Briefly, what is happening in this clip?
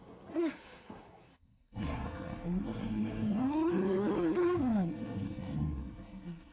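Loud roar-like cries of fright.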